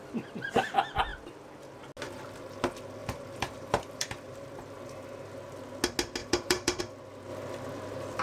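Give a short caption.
A pan of beef sauce cooking with white wine just added: a steady liquid hiss over a faint hum.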